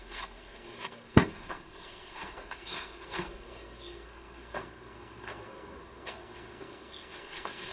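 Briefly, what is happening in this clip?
Cloth rubbing and rustling over bare metal vise parts as they are wiped down after rust removal, with small clicks and knocks as the parts are handled.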